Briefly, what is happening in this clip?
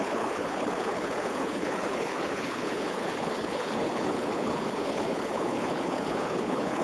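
Steady rushing of sea surf breaking on a rocky shore.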